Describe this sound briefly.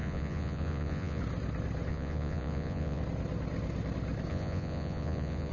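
A-1 Skyraider's Wright R-3350 18-cylinder radial engine idling with the propeller turning. The sound is loud and steady throughout.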